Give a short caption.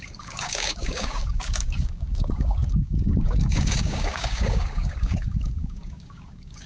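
Sea water splashing and trickling against a small boat's hull, rising and falling in uneven swells, with gusts of wind rumbling on the microphone.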